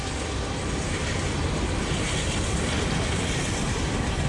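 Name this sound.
freight train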